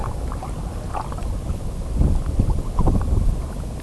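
Wind rumbling on the microphone over water lapping, with a few small splashes as two hooked small groupers are held at the water's surface.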